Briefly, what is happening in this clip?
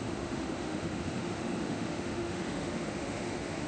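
Scania P270 street sweeper truck working: its diesel engine and machinery run steadily while the side broom brushes grit along the gutter.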